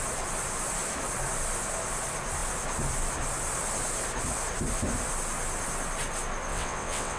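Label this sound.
whiteboard eraser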